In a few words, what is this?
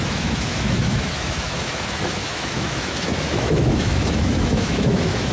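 thunderstorm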